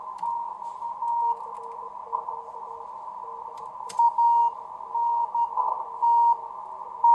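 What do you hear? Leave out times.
Morse code (CW) signals received on a homebuilt 1Watter QRP transceiver: two stations keying at once at different pitches, a higher tone and a lower one, the lower station interfering right next to the frequency. Beneath them is a steady band of receiver hiss narrowed by an audio filter.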